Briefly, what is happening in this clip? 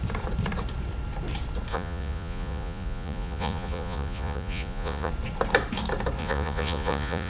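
Scattered small metallic clicks and taps of bolts being started by hand through an aluminium side plate into the tapped ends of aluminium rods, over a low steady hum.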